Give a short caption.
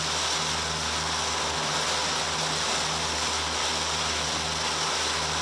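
Yamaha 115 outboard motor running steadily at cruising speed under the rush of wind and water.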